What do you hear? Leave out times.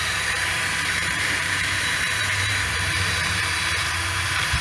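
Cordless drill spinning a worn wire brush against the backhoe engine's thermostat-housing gasket surface, a steady high whir with a grinding hiss as old gasket material is scrubbed off.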